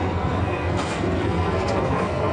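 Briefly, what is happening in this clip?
A tram running past on its rails, a steady low rumble.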